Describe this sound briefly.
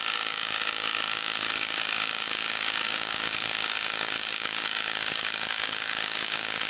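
Milwaukee M12 Stubby 1/2-inch cordless impact wrench hammering steadily at speed 3, driving a 6-inch lag screw into a solid wood round.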